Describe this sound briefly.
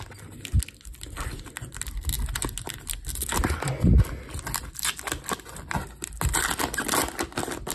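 Handling of a cardboard trading-card box, with taps and scrapes.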